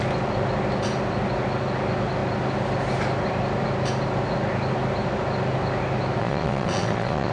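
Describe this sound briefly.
A steady low machine hum with hiss.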